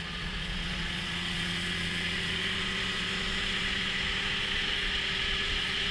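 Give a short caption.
Snowmobile engine running as the sled travels over snow.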